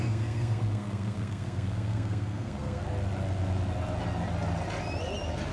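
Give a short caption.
Several production sedan race cars' engines running around a dirt speedway track, a steady overlapping engine drone without sharp revving.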